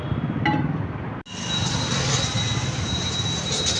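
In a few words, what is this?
background noise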